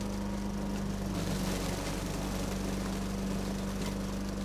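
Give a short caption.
Walk-behind lawn mower running steadily with an even hum as it is pushed along.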